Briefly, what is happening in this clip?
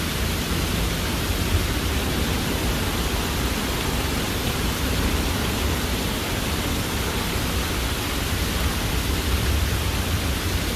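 Water cascading down the stone wall of an ornamental sign fountain, a steady even splashing with a low rumble underneath.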